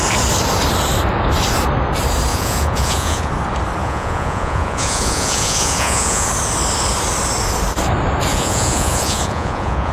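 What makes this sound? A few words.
spray can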